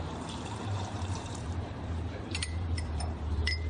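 Steady sound of liquid filling a cup, with a low hum underneath, and a metal spoon clinking against a china cup three times in the second half, the last with a short ring.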